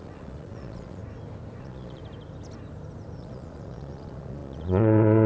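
A foghorn starts a long, loud, steady low blast about four and a half seconds in, drowning everything else. Before it there is a low steady background rumble and faint bird calls.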